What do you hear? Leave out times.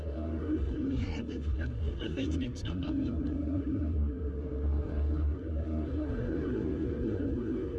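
Car engine heard from inside the cabin during hard track driving, its pitch climbing and falling back several times as the driver works through the gears and corners, over a steady low road rumble.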